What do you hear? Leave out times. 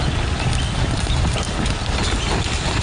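Horse trotting on a sand arena: a steady, uneven run of soft hoofbeats over a low, steady rumble.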